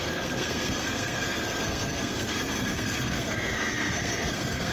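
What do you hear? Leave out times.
An engine of the well-drilling equipment running steadily, with a few faint steady high tones over an uneven low rumble that swells now and then.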